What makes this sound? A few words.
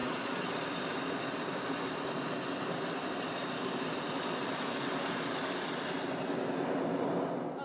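balloon burner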